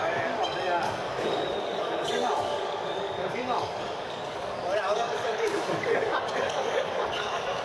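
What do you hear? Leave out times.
Busy badminton hall: shuttlecocks struck by rackets on several courts as a stream of sharp clicks, sneaker squeaks on the court floor, and background voices, all echoing in the large hall.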